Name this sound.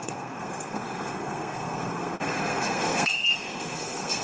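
baseball bat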